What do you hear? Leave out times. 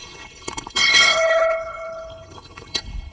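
A spatula strikes the rim of a metal wok: a few light clinks.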